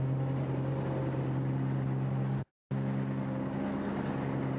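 The 22-horsepower carbureted Kawasaki engine of a Dixie Chopper Blackhawk zero-turn mower is running steadily at mowing throttle with the deck engaged, heard up close from the seat. The sound cuts out completely for a split second about halfway through, then carries on unchanged.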